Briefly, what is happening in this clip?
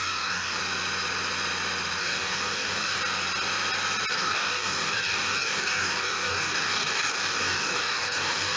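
New Holland TVT 145 tractor's six-cylinder diesel engine working under load as it pulls a five-furrow plough: a steady engine note with a high whine over it, growing louder as the tractor draws near.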